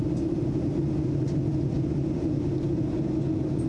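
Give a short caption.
Cabin noise of a Boeing 737-800 on approach: a steady low drone of its CFM56-7B engines and rushing air, heard from inside the cabin.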